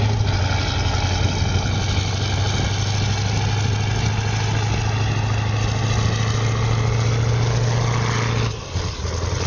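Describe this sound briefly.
A heavy vehicle's engine running steadily.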